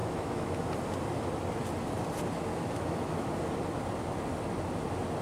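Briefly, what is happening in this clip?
Road noise heard inside a moving car's cabin on a snow-covered road.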